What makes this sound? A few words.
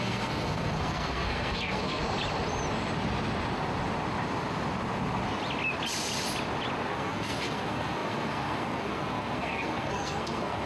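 truck engine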